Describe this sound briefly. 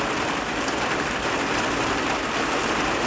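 Heavy rain pouring steadily onto a flat rooftop, a dense, even hiss of drops splashing on the wet surface.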